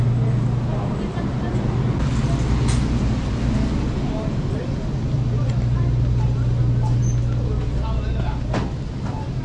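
Store interior with a steady low hum from its machinery and lighting, easing for a few seconds early on. Faint voices sound in the background.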